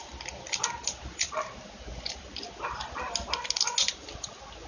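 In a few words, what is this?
sticky tape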